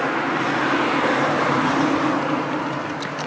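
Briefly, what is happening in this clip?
Road bicycle rolling along an asphalt lane: steady tyre hum and wind rush on the handlebar-mounted camera.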